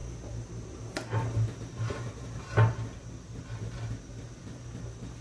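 Metal cookware knocking and clanking on a glass cooktop as a pot is moved off and an aluminium frying pan set down: a handful of short knocks, the loudest a little under three seconds in, another near the end. A steady low hum runs underneath.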